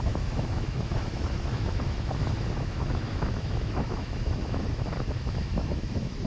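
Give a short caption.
Wind buffeting a GoPro Hero5 Black's microphone as a mountain bike rolls downhill at speed: a loud, rough low rumble with scattered ticks and rattles from the bike over the road and trail surface.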